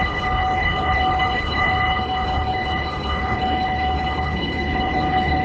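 Level-crossing warning bells ringing steadily as the half barriers come down, a constant ring of several tones over a low rumble: the crossing is closing for an approaching train.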